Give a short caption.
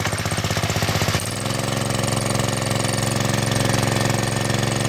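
Water poured from a bucket into the priming port of a small petrol-engine water pump, splashing for most of the first two-thirds.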